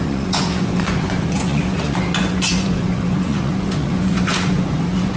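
Scattered light clicks and rustles of a dish and cling film being handled, over a steady low hum.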